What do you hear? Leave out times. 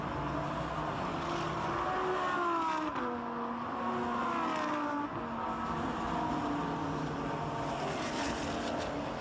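Race cars passing at speed down the front stretch, each engine's pitch rising as it approaches and dropping as it goes by.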